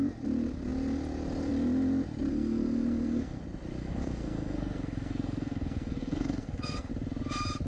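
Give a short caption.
Dirt bike engine running under varying throttle over a rough trail.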